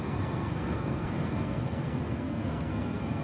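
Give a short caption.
Jet airliner cabin noise.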